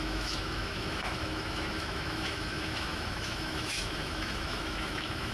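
Vegetables sizzling in a frying pan as they are stir-fried: a steady hiss with a few light clicks of a wooden spatula against the pan, the sharpest about a second in and about three and a half seconds in.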